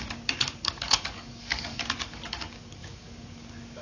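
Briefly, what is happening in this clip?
Typing on a computer keyboard.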